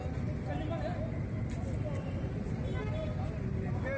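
Outdoor street ambience: a steady low rumble with indistinct voices of people talking.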